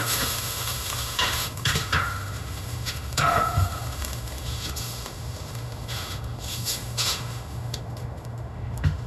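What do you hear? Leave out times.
Tongs clicking and scraping against an air fryer basket while turning hot chicken breasts, with a light sizzle from the hot basket. Several sharp clicks.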